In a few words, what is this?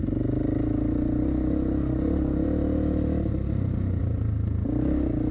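dirt bike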